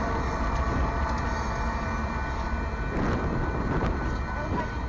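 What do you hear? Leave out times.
Loud, steady low rumble of a Union Pacific coal train moving away from the crossing just after its last car has cleared.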